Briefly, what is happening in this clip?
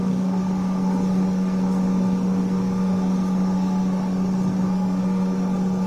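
A CRJ-700's twin General Electric CF34 turbofans heard from inside the cabin, running at a steady idle hum during taxi.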